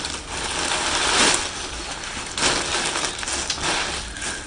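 Brown paper packing rustling and crinkling as it is pulled open and off a wrapped item, in a few louder rushes.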